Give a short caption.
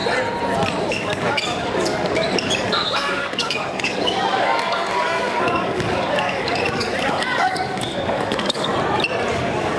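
Live game sound in a large gym: a basketball being dribbled and bouncing on the court, over spectators' voices and shouting.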